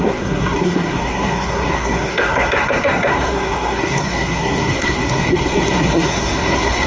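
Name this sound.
water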